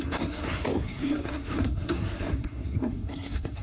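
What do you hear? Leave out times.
Scattered metallic clinks and rattles of a steel two-spring body-grip muskrat trap being handled as its springs are compressed and it is set.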